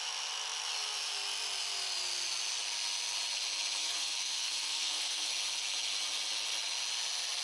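Angle grinder with a 1 mm metal cutting disc running and cutting through stainless steel braided fuel hose, a steady high grinding. The motor note drops slightly about a half to one and a half seconds in as the disc bites into the hose.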